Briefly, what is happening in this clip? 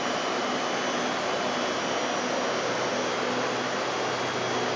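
Electric commuter train standing at the platform, its air-conditioning and auxiliary equipment giving a steady whir with a faint constant hum.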